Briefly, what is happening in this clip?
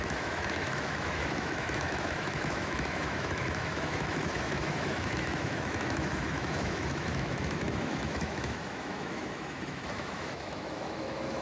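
HO scale model trains running on the layout: steady rolling and whirring of the cars and locomotive on the track.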